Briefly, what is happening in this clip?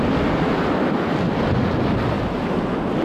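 Rushing whitewater of a large river rapid around an open canoe running through its standing waves, a steady loud roar of moving water.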